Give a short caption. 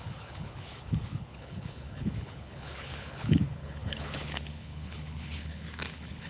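Footsteps and rustling on a straw-mulched earth path, going away and coming back, with scattered knocks.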